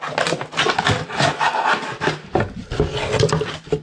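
Hands rummaging in a cardboard shipping box, parts rubbing and scraping against the cardboard, with frequent small knocks.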